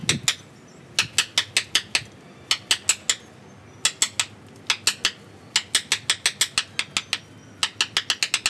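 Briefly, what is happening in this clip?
A steel chisel struck repeatedly with a hand-held block to carve into the wooden trunk of a ficus bonsai.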